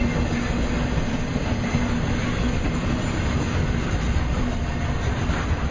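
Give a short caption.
Intermodal freight cars rolling past on the main line: a steady rumble of steel wheels on the rails as trailer-carrying spine cars and double-stack container well cars go by.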